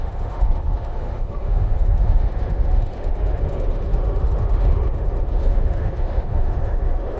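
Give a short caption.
Diesel engine of the SM30 shunting locomotive running at a distance under a steady low rumble as it hauls a short train. Field insects chirp in fast, even pulses high above it.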